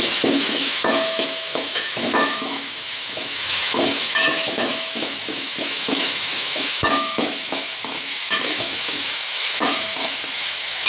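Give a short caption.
Chopped vegetables sizzling in hot oil in a metal kadai while being stirred with a perforated metal spatula.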